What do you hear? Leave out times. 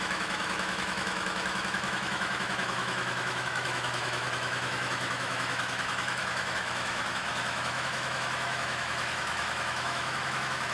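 Honda Fury's 1312 cc V-twin engine.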